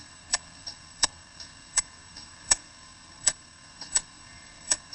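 Computer mouse button clicked at a steady pace, about once every three quarters of a second, seven sharp clicks in all. Each click toggles a simulated sensor input, stepping a PLC up-counter by one.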